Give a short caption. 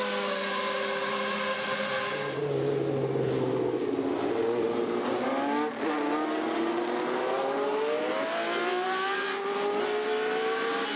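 Historic Formula 1 cars' high-revving racing engines lapping at speed.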